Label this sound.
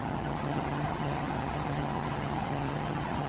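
vehicle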